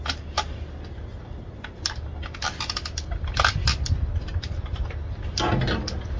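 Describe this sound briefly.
Snow brush and scraper working over a pickup truck's windshield: irregular scratching strokes and sharp clicking taps of the brush head and scraper on the glass and wipers.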